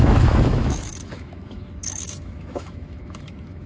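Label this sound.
ratchet wrench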